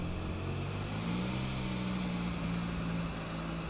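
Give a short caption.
Infiniti G coupe's V6 engine running under light throttle as the lowered car is eased slowly out of a driveway, its pitch rising and falling.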